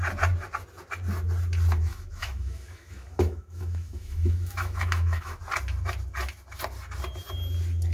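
Irregular rubbing and scraping with scattered clicks, over a low rumble: shoes scuffing on a tiled floor and a phone being handled close to the microphone.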